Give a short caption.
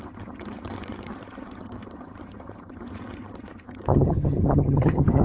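Wind buffeting the microphone.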